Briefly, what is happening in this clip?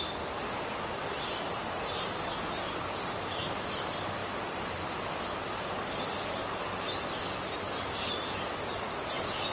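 Steady, even outdoor background noise, with small birds chirping faintly now and then.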